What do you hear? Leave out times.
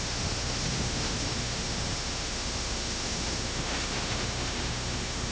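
Four Europrop TP400 turboprop engines of an Airbus A400M running as it taxis.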